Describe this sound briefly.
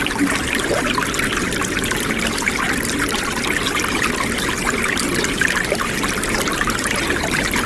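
Running water, steady and unbroken.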